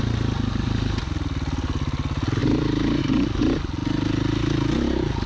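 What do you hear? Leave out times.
Husqvarna FE 501 single-cylinder four-stroke enduro motorcycle engine running under way, its pitch rising and falling again and again as the throttle opens and closes, with scattered knocks and clatter from the bike.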